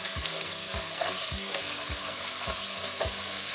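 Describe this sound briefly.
Minced garlic, ketchup and soy sauce sizzling steadily in melted butter in a pan, stirred and pushed around with a wooden spatula.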